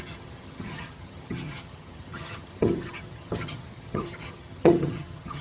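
Felt-tip marker writing digits on a whiteboard: a faint run of about eight short strokes, one after another, the stronger ones about three and five seconds in.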